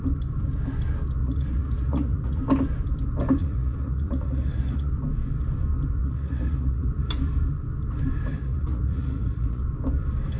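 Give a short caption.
Scattered metallic clinks and knocks of tools and fittings being handled during plumbing work on a water heater.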